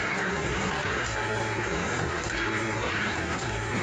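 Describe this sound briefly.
Plastic balls clattering and clacking along the rails and through the launcher and lift of a building-block marble run, in a dense, continuous rattle of small knocks.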